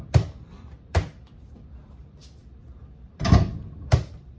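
A small, soft mini basketball knocking against an over-the-door hoop's backboard and door and bouncing on the floor: two sharp knocks in the first second or so, then a louder, longer rattling hit about three and a half seconds in, followed by another knock.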